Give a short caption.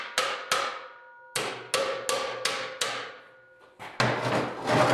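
Ball-peen hammer striking the edge of steel checker plate clamped over angle iron, folding the edge down.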